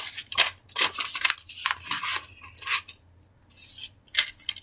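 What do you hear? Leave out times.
Plastic DVD cases being handled close to the microphone: irregular clacks, taps and rustles, with a few short pauses.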